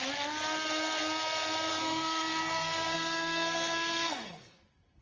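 Hand-held immersion blender switched on in a pan of cream sauce, its motor spinning up quickly and whining steadily for about four seconds as it blends in butter to froth and mount the sauce, then winding down with a falling pitch when switched off.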